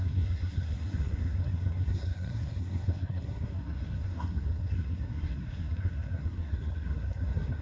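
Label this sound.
passenger train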